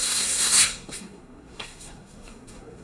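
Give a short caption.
Screws being driven into a hub motor's aluminium side cover with a driver. There are two loud, rasping bursts.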